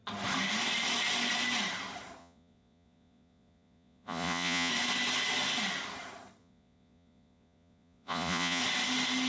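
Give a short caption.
Ninja BL492UK Auto-IQ blender motor on its Blend program, blending strawberries, milk and ice cream.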